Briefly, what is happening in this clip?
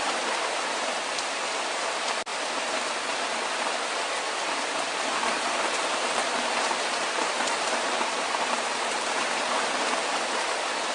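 Steady, even rain falling, a continuous hiss of many drops.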